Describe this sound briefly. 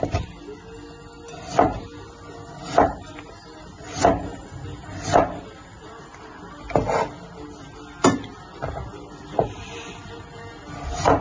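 A steady hiss with a few clatters of kitchenware, which cuts off suddenly.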